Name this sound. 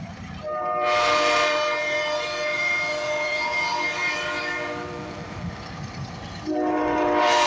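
train horn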